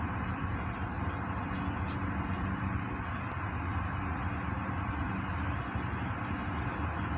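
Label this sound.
car interior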